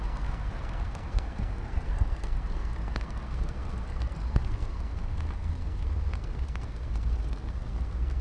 hedgerow, prule, ljubljana - rain on april leaves
Ljubljana, Slovenia